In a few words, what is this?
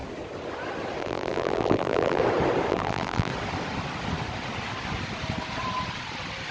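ocean waves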